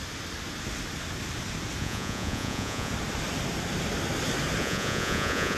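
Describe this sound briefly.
A car driving along the road toward the recorder.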